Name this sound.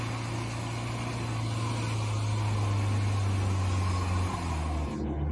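car engine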